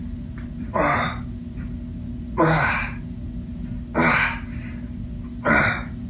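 A man's hard, breathy exhalations as he pulls an underhand-grip barbell bent-over row: four sharp breaths out, one with each rep, about every second and a half.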